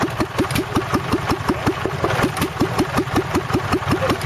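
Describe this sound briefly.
Vintage stationary engines running, one after another in short cut-together clips.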